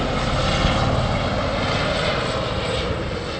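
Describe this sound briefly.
LAPD police helicopter, a Eurocopter AS350, circling overhead with the steady beat of its rotor and engine.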